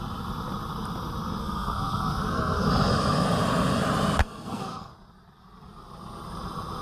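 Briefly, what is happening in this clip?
Propane torch flame running steadily against a beer can.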